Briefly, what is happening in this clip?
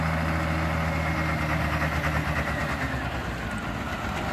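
Komatsu WA350 wheel loader's diesel engine working, its pitch rising and falling repeatedly as it dumps a bucket, backs up, scoops from a pile and drives back loaded, with a whine that follows the engine speed.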